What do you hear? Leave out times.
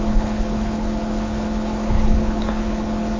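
Steady electrical hum on the recording, several fixed tones with the strongest low one, with a few faint short sounds in between.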